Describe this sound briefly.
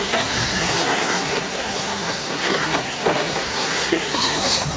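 2WD modified-class electric RC short-course trucks racing on dirt: the motors whine, rising and falling in pitch as the trucks speed up and ease off over the jumps, with a few sharp knocks from landings.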